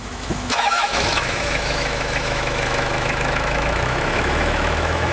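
Vehicle engine started about a second in, then running at a steady idle.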